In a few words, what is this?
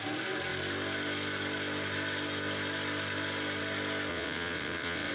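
bench grinder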